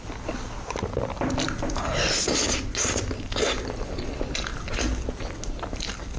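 Close-miked mouth sounds of eating soft cream cake: wet chewing and lip smacks, many short clicks. A spatula scraping cream up off a board, densest about two to three and a half seconds in.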